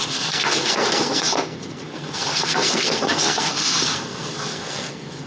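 Pages of a thin-paper paperback colouring book being turned and smoothed flat by hand: two spells of paper rustling and sliding, each lasting a second or two, the second ending about three-quarters of the way through.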